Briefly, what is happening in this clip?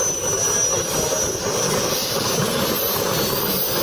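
ATJ160SV model gas turbine running with a loud, continuous whistling whine that rises and falls in pitch several times as it spools up and down.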